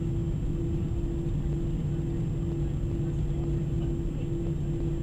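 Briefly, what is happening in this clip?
Airbus A319-100 cabin noise while taxiing: the jet engines run at idle with a loud, steady hum over a low rumble, heard from inside the cabin.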